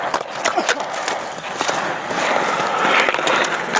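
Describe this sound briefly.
Skateboard wheels rolling over concrete, broken by several sharp clacks of the board and trucks hitting the ground.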